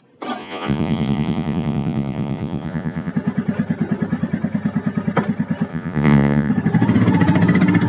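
Motorcycle engine started on the electric starter about half a second in, catching at once and settling into an even, pulsing idle. It gets louder near the end, when the engine is given a little throttle.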